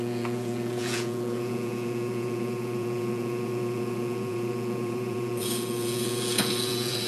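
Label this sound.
turntable motor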